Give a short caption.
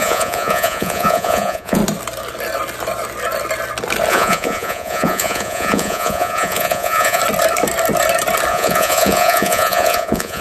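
Hand-cranked stainless steel food mill being turned, its blade scraping over the perforated plate as it presses thawed blackberries: a steady metallic scraping with many small clicks.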